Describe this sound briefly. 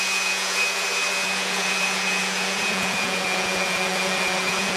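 Random orbital sander with a vacuum dust extractor hooked to it, sanding wooden drum hoops.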